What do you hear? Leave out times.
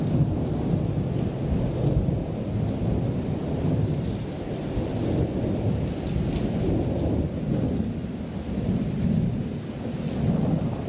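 Thunder rumbling almost without a break, swelling and fading in several long rolls, over steady rain.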